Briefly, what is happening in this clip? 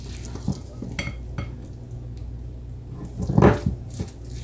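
A kitchen utensil mixing a thick cream-cheese wonton filling in a bowl, scraping and lightly clinking against the bowl.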